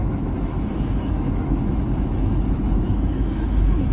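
Steady low rumble of a vehicle driving along a road, heard from inside it.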